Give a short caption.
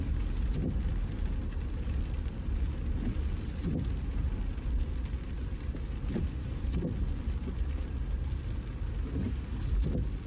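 Car driving on a wet road in rain.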